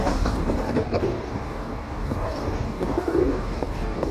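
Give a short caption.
Steady low rumble inside a moving train carriage.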